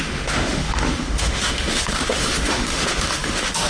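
Footsteps going down an open steel grating staircase: shoes knocking and clanking irregularly on the metal treads.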